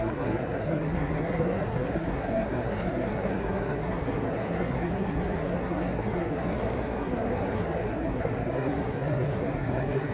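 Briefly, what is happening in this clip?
Rubber-tyred metro train running through a tunnel, heard from inside the front of the train. The running noise is steady.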